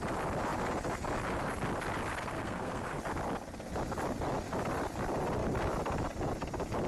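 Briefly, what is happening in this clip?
Mi-17-type military transport helicopter running on the ground with its main rotor turning, a loud, steady turbine and rotor din with rotor wash buffeting the microphone.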